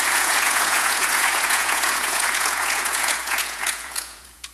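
Audience applauding, a dense steady clapping that dies away about four seconds in.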